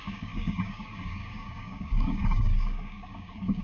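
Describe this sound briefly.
Wind buffeting the camera microphone while water rushes and splashes along a Laser Bahia dinghy's hull as it sails through chop. The noise swells and eases unevenly.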